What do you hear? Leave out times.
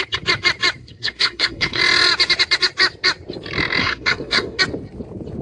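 Helmeted guinea fowl calling.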